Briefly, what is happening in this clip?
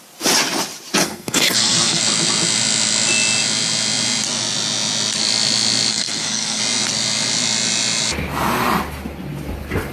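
A domestic cat's long, drawn-out yowl in two swells.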